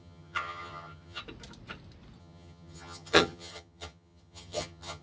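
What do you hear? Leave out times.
Irregular metallic clanks, clicks and scrapes of steel air-brake shoes and a steel pry bar being worked into place on a truck's drum brake assembly. Some knocks ring briefly.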